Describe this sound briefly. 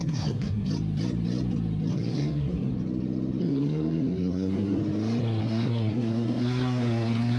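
1979 Chevrolet LUV pickup's four-cylinder engine running and being revved up and down.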